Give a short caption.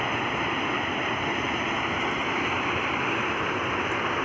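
Plasser ballast cleaning machine at work on the track: its engines, excavating chain and spoil conveyors running together in a loud, steady mechanical din, with slow sweeps in pitch now and then.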